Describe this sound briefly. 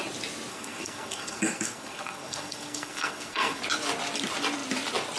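Metal fork clinking and scraping against a baking dish while scooping up potato gnocchi.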